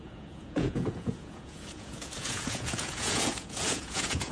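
A single sharp knock just under a second in, then the white tissue paper wrapping in a shoebox rustling and crinkling as it is folded back from the shoes.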